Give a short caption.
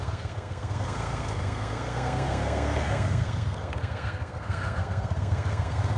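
Honda CBR150R's single-cylinder engine running steadily as the motorcycle rolls slowly at low speed, with a continuous low rumble.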